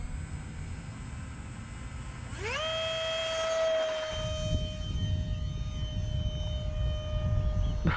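Radio-controlled model F-16 jet's motor whining steadily at low throttle, then spooling up with a quick rise in pitch about two seconds in and holding full power for the takeoff roll and climb-out. Near the end the whine wavers and bends in pitch.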